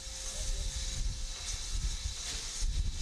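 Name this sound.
steam whistle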